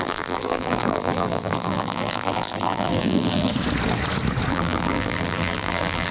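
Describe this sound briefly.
A socket ratchet clicks in short bursts as the anode rod of an RV water heater is unscrewed.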